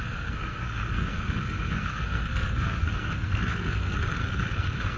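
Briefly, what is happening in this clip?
Motorcycle at highway cruising speed: steady wind rushing over the action camera's microphone, with the engine running underneath.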